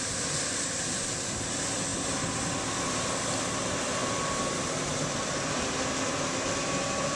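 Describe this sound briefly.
John Deere combine with a stripper header running as it harvests wheat.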